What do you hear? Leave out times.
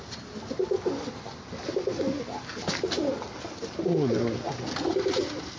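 Domestic pigeons cooing in repeated rolling bursts, with a few sharp clicks.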